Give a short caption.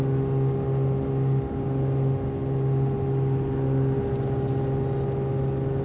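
Lake Renegade amphibian's piston engine and pusher propeller running steadily at high power through the takeoff from a beach and the climb-out.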